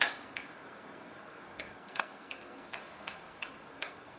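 A telescopic selfie stick with a phone clamp being handled and adjusted: a series of about ten sharp clicks at uneven intervals. The loudest comes about a quarter second in.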